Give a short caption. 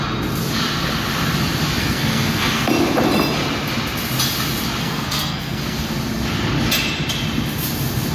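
Steady din of a metalworking factory hall.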